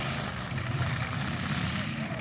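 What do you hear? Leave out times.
Several demolition derby cars' engines revving hard and running together, pitch rising and falling as they accelerate and back off.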